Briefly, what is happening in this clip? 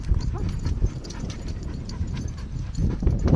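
Brisk walking footsteps jolting a body-worn camera, with a dog panting hard on its leash.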